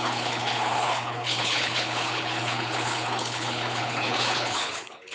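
Sectional garage door running along its steel overhead tracks on freshly replaced rollers, driven by its opener: a steady motor hum under a rough rolling noise, which stops about four and a half seconds in.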